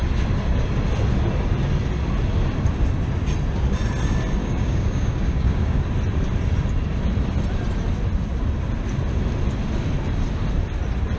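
Freight train's boxcars and hopper cars rolling past close by, a steady rumble of steel wheels on the rails.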